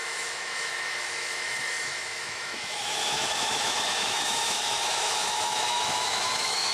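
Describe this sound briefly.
Jet airliner's turbofan engines whining steadily at low power.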